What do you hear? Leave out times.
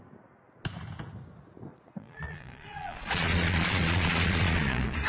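57 mm S-60 automatic anti-aircraft gun firing in rapid bursts, very loud and clipping.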